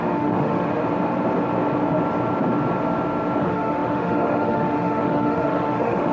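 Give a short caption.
JR East 205 series electric train heard from inside motor car MoHa 205-612, running at a steady speed between stations. A steady motor and gear whine sits over continuous wheel and track noise.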